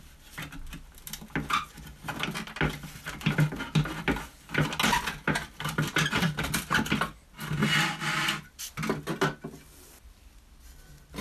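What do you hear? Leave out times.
Rusty metal and plastic parts of a Tonka toy cement mixer being handled on a wooden tabletop: irregular clatter, scraping and knocks of metal against metal and wood, in bursts with short pauses.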